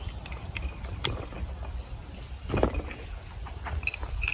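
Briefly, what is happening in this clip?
Scattered light metal clicks and taps as small valve parts and a hand tool are handled on a small tractor engine cylinder head.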